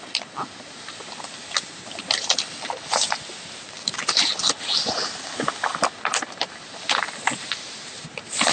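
Newspaper being handled and folded by hand: soft, irregular crinkles and crackles of the paper, with a longer rustle near the end.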